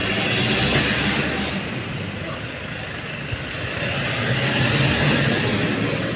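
A car's engine and tyres with outdoor traffic noise, a steady rushing sound that swells a little in the second half as a white SUV moves off.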